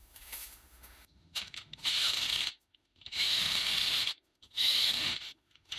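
Corded power drill run in four short bursts on a concrete anchor bolt, the trigger pulled and released about a second at a time.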